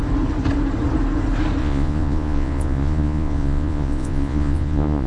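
Steady rumble and hiss of a bicycle riding over a brick-paved cycle path, picked up by a bicycle-mounted dashcam.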